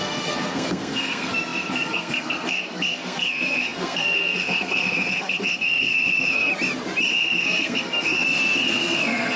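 Plastic whistles blown by young revellers: long, warbling high blasts with short breaks, over the general noise of a street crowd.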